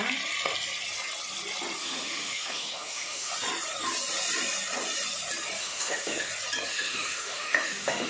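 Onions, green chillies and ginger-garlic paste sizzling in oil in a metal pot, while a stainless steel slotted spatula stirs and scrapes across the bottom in repeated short strokes. There is a sharper metal clink about three-quarters of the way through.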